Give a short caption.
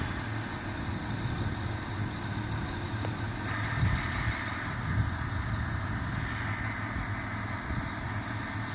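Engine of a yellow SŽDC rail maintenance vehicle idling with a steady low hum.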